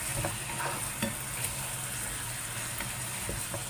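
Chicken pieces and onion rings sizzling faintly in sauce in a nonstick frying pan, stirred with a spatula that gives a few soft scrapes and taps.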